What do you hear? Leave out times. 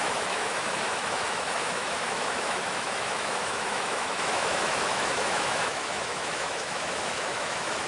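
Water pouring over a shallow stone weir: a steady, loud rushing that jumps slightly in loudness a few times.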